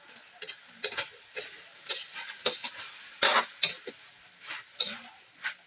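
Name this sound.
spatula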